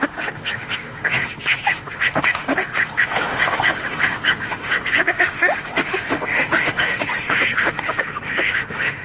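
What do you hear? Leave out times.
Mallard quacking in a dense run of short, rapid calls.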